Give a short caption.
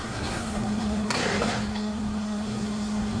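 Cotton candy machine running with a steady motor hum, with a long metal scoop clinking against the machine's metal bowl.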